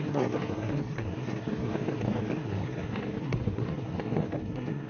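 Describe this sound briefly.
Motorcycle engine running steadily on the move, with wind buffeting the microphone and a scattered crackle of tyres over a loose gravel road surface.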